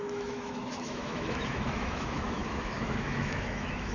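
A car driving past on the street, its engine and tyre noise growing louder after about a second.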